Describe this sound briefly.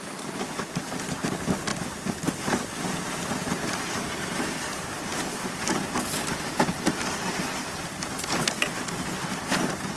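Dog sled runners sliding over snow, a steady crackling hiss full of small crunches, as a two-dog team pulls the sled along.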